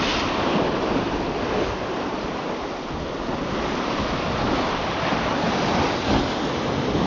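Surf breaking and washing on the shore, with wind buffeting the microphone.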